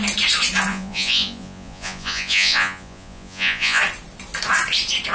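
Budgerigar chattering: a run of short, high chirps and squawky warbles in irregular bursts.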